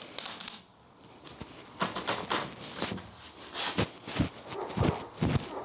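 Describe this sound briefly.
Cordless drill driving self-countersinking tech screws down through plywood flooring into the van floor. It runs in several short bursts.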